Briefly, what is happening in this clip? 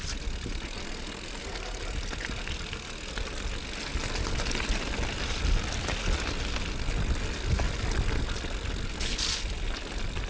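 Mountain bike riding down a trail: wind rumbling on the action camera's microphone over steady tyre noise, with occasional clicks.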